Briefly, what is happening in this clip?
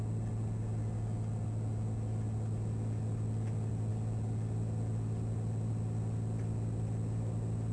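A 1999 Dodge Ram 3500's 5.9-litre Cummins turbo-diesel straight-six, heard from inside the cab under way.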